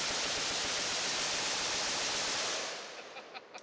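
Rapid rifle fire from several shooters at once, the shots running together without a break. About three seconds in it thins out to a handful of separate shots.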